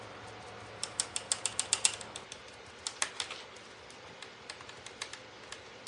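A quick run of light clicks and crackles, about ten in a second, then a few scattered ones: small wooden craft pieces being picked at and moved on a plastic sheet.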